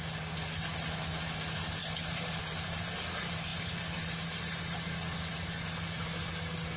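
Diesel engines of a large Volvo excavator and a Volvo dump truck running steadily, a low even hum.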